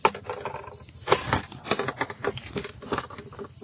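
Irregular rustling, slaps and clicks as a freshly hooked lembat catfish thrashes on the line and in the hand among pond weeds and grass.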